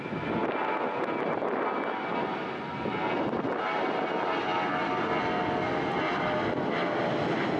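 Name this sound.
jet engine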